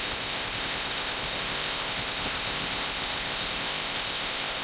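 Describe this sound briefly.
Automatic band saw machine cutting through aluminium round bars: a loud, steady hiss with a high whine in it and a faint low hum underneath.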